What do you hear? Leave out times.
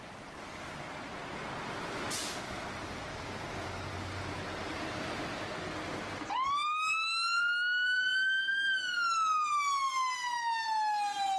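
A Scania P280 fire engine's diesel engine runs as the truck pulls out of its bay.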